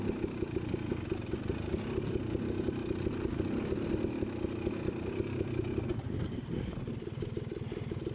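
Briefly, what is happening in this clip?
Off-road vehicle engine running at a steady pitch while riding a trail, its loudness pulsing rapidly.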